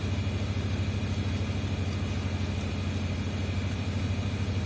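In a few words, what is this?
machine hum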